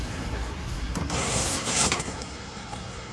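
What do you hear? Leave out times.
Tent fabric rustling in irregular swells as the inner tent is handled and hooked onto the frame pole, with a few small clicks from the hooks.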